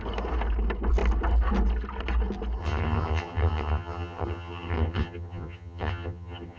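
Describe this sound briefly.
Sailing dinghy under way, heard from inside the hull.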